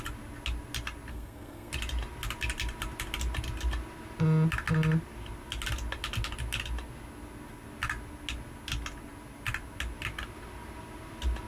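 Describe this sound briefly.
Typing on a BM43 40% mechanical keyboard with Ms Piggy switches, a steady run of key clicks coming in bursts with short pauses.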